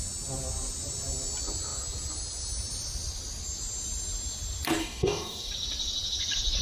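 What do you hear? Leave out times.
Compound bow shot.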